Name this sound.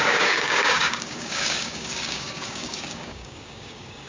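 dry noodles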